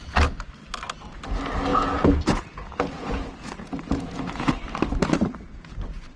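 A log being levered over with a cant hook on a portable sawmill's steel bed: irregular knocks, scrapes and a few sharper clunks as the hook bites and the log shifts.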